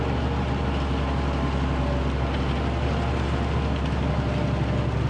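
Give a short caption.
Fendt 1050 Vario tractor's six-cylinder diesel running steadily under heavy load while it pulls a Farmet Softer 11 disc harrow, with the rushing crackle of the discs cutting through the soil.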